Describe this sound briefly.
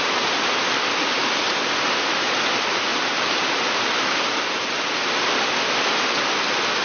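Steady, dense rain.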